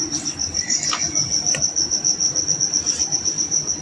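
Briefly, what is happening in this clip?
A cricket chirping in a faint, steady, high-pitched pulsing trill.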